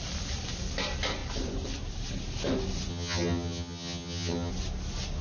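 Spatula scraping and knocking against the pan as the fried rice is stirred: a handful of short scrapes and taps spread over a few seconds, over a steady low hum.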